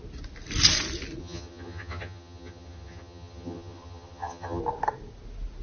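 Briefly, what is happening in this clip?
Hands handling and opening small hard plastic cases and capped tubes.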